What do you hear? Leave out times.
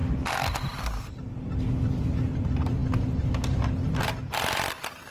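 Ratchet wrench clicking in a few scattered strokes as the ignition-coil hold-down bolts are loosened.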